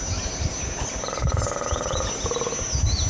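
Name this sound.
monkey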